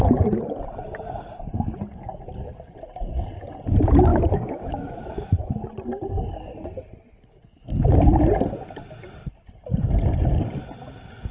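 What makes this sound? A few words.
diver bubbles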